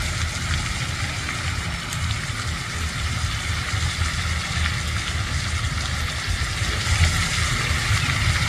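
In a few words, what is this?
fountain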